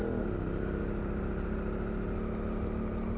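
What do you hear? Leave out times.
Honda Africa Twin's parallel-twin engine pulling away at low speed.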